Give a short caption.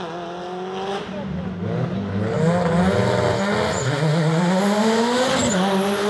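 Hillclimb race car engines accelerating flat out. The pitch climbs through each gear and drops back at every upshift, over and over.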